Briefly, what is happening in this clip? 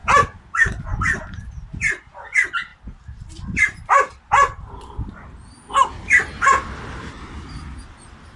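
A dog barking repeatedly.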